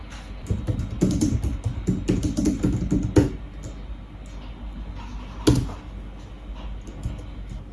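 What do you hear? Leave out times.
Typing on a computer keyboard.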